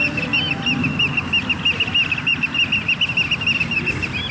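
Shorebirds calling in a fast, unbroken run of short high piping notes, about five or six a second, over a low steady rush.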